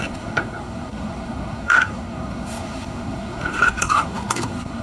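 A few sharp plastic clicks and taps as a hard plastic wall-mount plate is handled and pressed against a stucco wall: one at the start, a louder one about two seconds in, and a short cluster about four seconds in.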